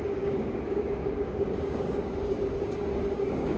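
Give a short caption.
81-717/714 metro train running at steady speed through a tunnel, heard from inside the car: continuous rumble of wheels on rail with a steady hum over it.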